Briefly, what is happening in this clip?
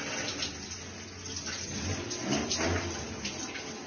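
Overhead shower spraying water that splashes over a person's head and body and onto the floor: a steady hiss broken by uneven splashes.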